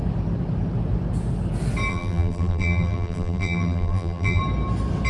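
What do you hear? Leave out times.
NJ Transit commuter train arriving at a station platform.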